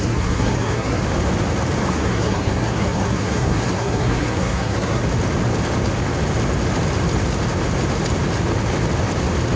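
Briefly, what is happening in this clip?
Steady engine and road noise heard inside a moving car's cabin.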